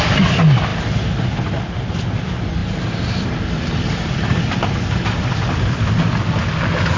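Steady low rumble of a vehicle driving slowly, heard from inside the cabin.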